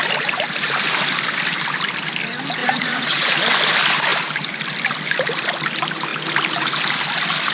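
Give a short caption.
Shallow water running and trickling steadily down a narrow channel freshly cleared through beach sand, the drainage ditch flowing again after being plugged.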